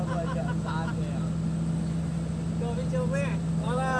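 Truck engine running steadily under way, a low, even drone heard from inside the cab, with voices and laughter over it.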